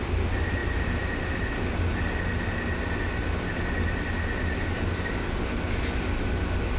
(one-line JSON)
{"title": "Fuxinggang Station, Beitou District, Taipei City - MRT trains arrive", "date": "2012-11-08 10:53:00", "latitude": "25.14", "longitude": "121.49", "altitude": "10", "timezone": "Asia/Taipei"}